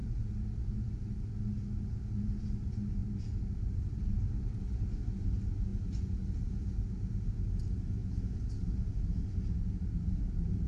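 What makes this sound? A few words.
transfer table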